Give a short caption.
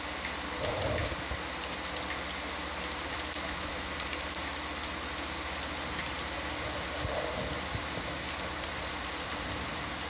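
Steady hiss with a low electrical hum and a few faint clicks: the background noise of the dive's audio feed with nobody talking.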